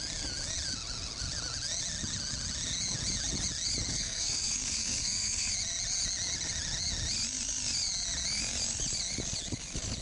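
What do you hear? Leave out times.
Radio-controlled rock crawler's electric motor and gear drivetrain whining as it drives, the pitch wavering up and down with the throttle.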